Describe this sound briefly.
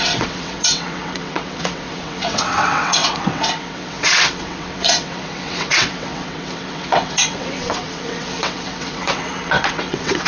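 Porcelain sink being flipped over and set down, with irregular knocks and clinks as the porcelain and its loose brass valve bodies bump against hard surfaces.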